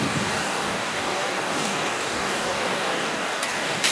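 Chef's knife slicing through cooked pork belly on a wooden cutting board, over a steady background hiss, with a light tap of the blade on the board near the end.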